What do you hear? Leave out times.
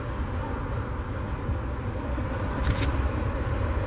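ČSD class 751 diesel locomotive approaching at a distance with a short train, its six-cylinder ČKD diesel engine giving a steady low rumble that grows slightly louder.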